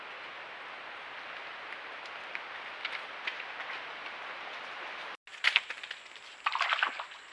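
A steady hiss of creek water with a few faint ticks and splashes from a raccoon foraging at the edge. After a brief dropout come two bursts of crackling rustles, an animal's footsteps over leaf litter and sand, over a faint high whine from the trail camera.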